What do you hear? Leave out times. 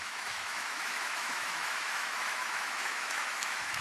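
A large audience applauding.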